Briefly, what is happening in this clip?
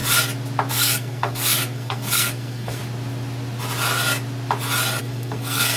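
Steel gooseneck scraper drawn by hand along the cove of a cherry molding.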